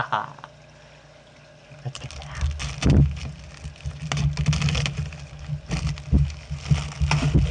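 Clear plastic bag crinkling and rustling in irregular bursts as a vinyl toy inside it is handled in its cardboard box, starting about two seconds in. A couple of dull knocks sound against the box.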